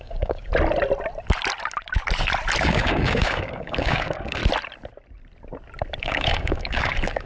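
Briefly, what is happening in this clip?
Water sloshing and gurgling around a chest-mounted GoPro submerged on a dog moving through water, with many sharp clicks and knocks scattered throughout.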